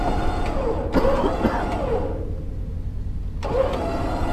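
Vehicle engine idling with a steady low rumble; the higher-pitched sounds drop away for about a second past the middle.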